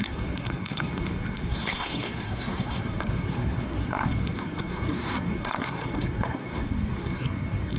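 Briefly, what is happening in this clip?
Keys on a ring jangling against a padlock's steel shackle, with small metallic clicks from a transparent practice padlock being handled. Scattered light clicks run throughout.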